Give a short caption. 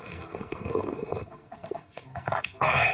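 Slurping of hot, spicy ramen broth from a wooden spoon, in several uneven slurps.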